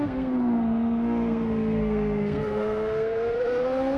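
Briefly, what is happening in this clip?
Honda CBR1000RR-R Fireblade's inline-four engine at racing speed, its note rising and falling again and again as the rider accelerates and brakes, with sudden jumps in pitch at gear changes.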